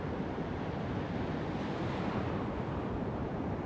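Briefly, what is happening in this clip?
Ocean surf breaking and washing over a sandy beach in a steady rush.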